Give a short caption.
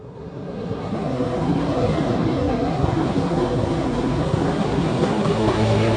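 Sea surf rushing steadily.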